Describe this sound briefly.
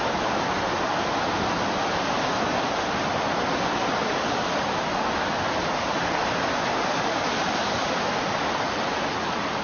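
Turbulent seawater surging and churning, a loud, continuous rushing noise.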